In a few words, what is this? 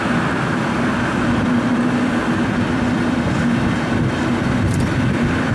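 train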